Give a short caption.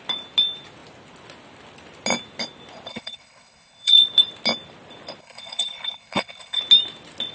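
A small metal piece hung on a wire tapping against a glass jar: about a dozen light clinks at irregular intervals, each with a brief high glassy ring.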